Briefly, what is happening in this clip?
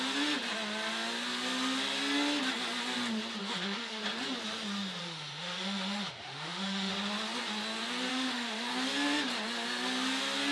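Citroën C2 Super 1600 rally car heard from inside the cabin at full pace: its 1.6-litre four-cylinder engine revs climb and fall back again and again as it goes up and down the gears, with two deep drops in revs. A constant hiss of road and wind noise runs underneath.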